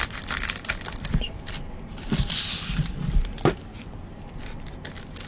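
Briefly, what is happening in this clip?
Foil wrappers of 2023 Bowman Mega Box baseball card packs being handled, crinkled and cut open with scissors. Several stretches of crinkling and tearing come with scattered light clicks.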